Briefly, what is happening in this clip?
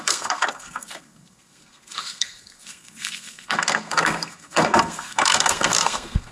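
Clicks, knocks and rustling of chrome trim and plastic covers being fitted by hand on a Honda Gold Wing GL1500's front end.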